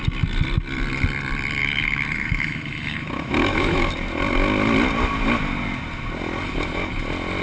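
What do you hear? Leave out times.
Motocross bike engine heard close from the rider's helmet camera, revving up hard and easing off in repeated surges as it rides the track.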